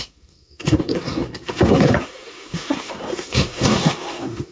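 Dry twigs and brushwood crackling and snapping in a clay-walled agungi firebox as a freshly lit fire catches: irregular sharp crackles, busiest about two seconds in.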